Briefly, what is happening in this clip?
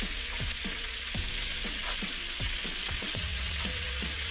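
Meat frying in a hot pan, a loud steady sizzle, with occasional light clicks.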